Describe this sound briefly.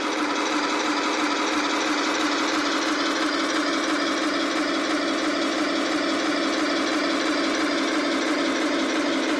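Simulated tank engine idling steadily, played by the sound unit of a Tamiya 1:16 scale RC Tiger I through its small built-in speaker, with little deep bass.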